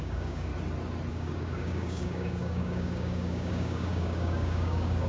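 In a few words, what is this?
aircraft hum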